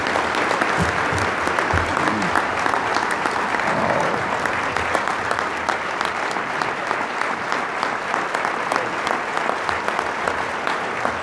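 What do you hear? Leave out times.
A large audience applauding in a standing ovation.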